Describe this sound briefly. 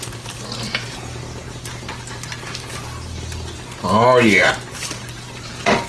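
Silicone whisk stirring rice pudding in an enameled cast-iron pot: faint, scattered light ticks over a steady low hum.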